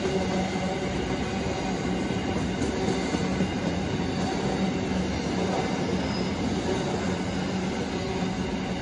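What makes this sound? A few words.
train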